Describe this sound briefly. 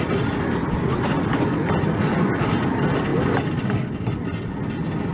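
Narrow-gauge train running, heard from an open passenger carriage.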